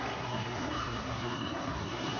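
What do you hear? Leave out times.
Steady background hum and hiss with a faint high-pitched whine, unchanging throughout.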